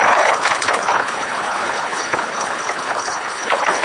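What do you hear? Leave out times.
Bicycle riding over a bridge's bike path.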